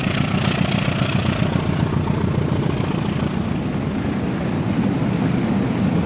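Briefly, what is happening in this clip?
Diesel locomotive hauling a train of fuel tank wagons, its engine running steadily as it approaches and rolls past.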